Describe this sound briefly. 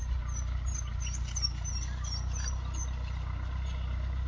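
A stopped van's engine idling with a steady low rumble.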